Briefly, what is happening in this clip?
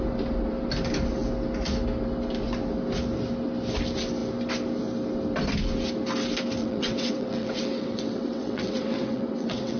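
A steady low hum with a few scattered clicks and knocks.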